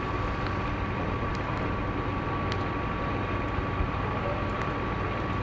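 Fire engines and their pumps running, a steady rumble with a thin, steady high whine over it.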